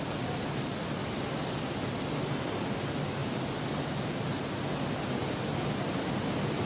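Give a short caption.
Coffee bean cleaning machinery running: a steady, even hiss with a low hum underneath.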